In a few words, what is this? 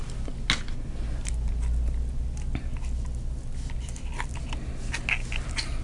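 seafood shell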